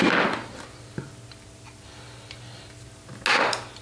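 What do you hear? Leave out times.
Tile nippers snapping small pieces off a ceramic tile.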